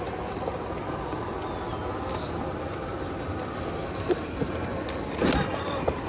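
Axial SCX6 1/6-scale RC rock crawler working over rock: a faint electric-motor whine with small clicks of tyres and chassis on stone. One sharp knock about five and a half seconds in, the loudest sound.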